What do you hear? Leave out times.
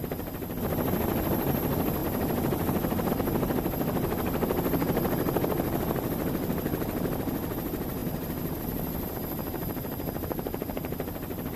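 Radio-controlled model helicopter's rotor and motor running steadily in flight, heard from the onboard camera, with a thin, very high steady whine over a dense drone.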